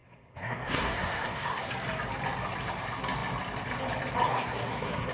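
Water pouring in a steady stream from a plastic tub into a metal cooking pot, starting just under half a second in after a brief silence.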